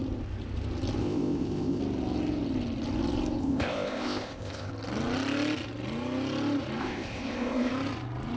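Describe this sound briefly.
Formula Offroad unlimited-class buggy's engine revving hard while climbing, its pitch rising and falling again and again as the throttle is worked.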